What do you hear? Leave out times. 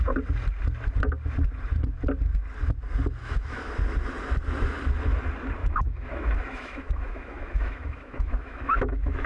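Seawater splashing and sloshing against a surfboard close to a camera mounted on its nose, with many short irregular splashes as the surfer wades and paddles through the shallows, over a steady low rumble.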